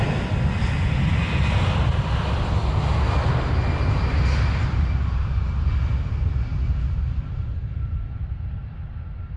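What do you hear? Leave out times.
Jet airplane taking off.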